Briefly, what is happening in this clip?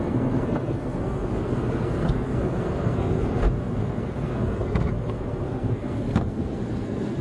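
Belanger tunnel car wash working on the car, heard from inside it: steady spraying and cloth wash material sweeping over the body.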